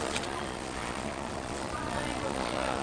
Sainsbury's, Southampton, UK - 021 In the biscuit isle
21 January, ~20:00